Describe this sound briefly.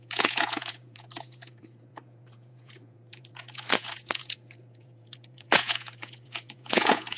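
Foil wrapper of a Panini Contenders football card pack crinkling and tearing as it is pulled open by hand, in irregular crackly bursts.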